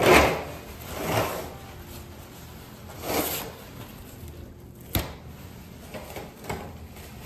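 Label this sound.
toilet paper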